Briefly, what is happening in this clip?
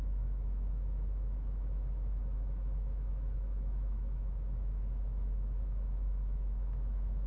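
Scania truck cab interior while driving: a steady low drone of the diesel engine and road noise.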